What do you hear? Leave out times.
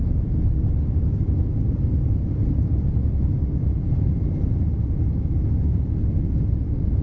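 Boeing 777 cabin noise during the climb after takeoff: the jet engines and rushing air make a loud, steady low rumble heard from inside the cabin.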